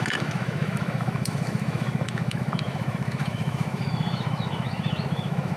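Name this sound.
hand tools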